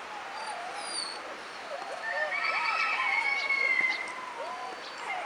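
Six-week-old puppy whimpering softly in short wavering squeaks and whines, with a longer, higher whine around the middle.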